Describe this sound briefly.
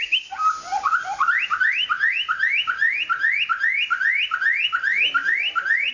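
White-rumped shama (murai batu) singing loudly.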